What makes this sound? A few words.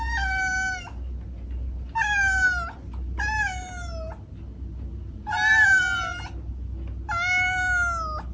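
cat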